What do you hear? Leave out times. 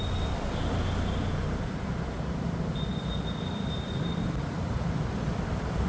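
Traffic moving through a flooded street: engines running and tyres splashing through standing water in a steady wash of noise.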